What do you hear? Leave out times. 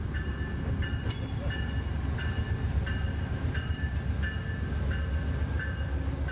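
Amtrak passenger train led by a GE Genesis diesel locomotive.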